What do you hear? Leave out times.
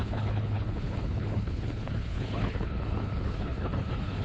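Motorboat running underway, with wind buffeting the microphone.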